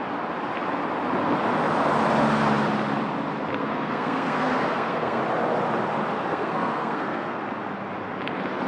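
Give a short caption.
Jet noise from an Airbus A330-243's two Rolls-Royce Trent 700 turbofans at takeoff power.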